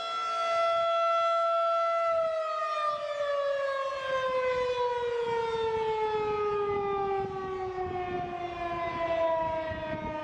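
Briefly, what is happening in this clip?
Federal Signal 2001-SRN electromechanical rotating siren sounding the steady Alert tone of its routine test, swelling and fading in loudness as the horn turns.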